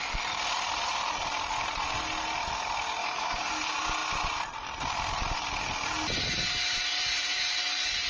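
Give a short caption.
A bench grinder's wire wheel brushes rust off a steel bicycle-pump barrel.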